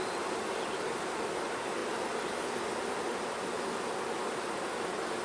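Steady hum of many honeybees buzzing around an open hive.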